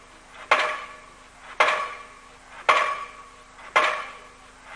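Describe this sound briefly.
Crane-mounted pile driver hammering a foundation pile.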